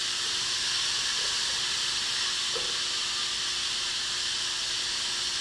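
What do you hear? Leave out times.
Steady, even hiss with a faint steady hum underneath: room and recording noise at an indoor RC track, with no clear motor or tyre sound from the small electric RC motorcycles.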